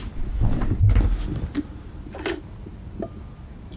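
A plastic shaker bottle's spout cap snapping open with one sharp click, followed by a few faint clicks and light handling rustles.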